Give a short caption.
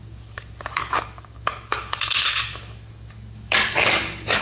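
Small hard objects clicking and tapping as a small glass bottle of gold liquid makeup is picked up and handled.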